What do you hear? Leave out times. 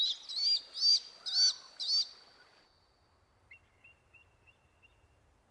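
Bald eagle calling.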